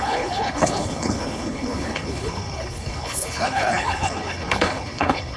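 A skateboard thrown down onto concrete with a sharp clack, its wheels rolling with a low rumble, then two more sharp clacks about half a second apart near the end.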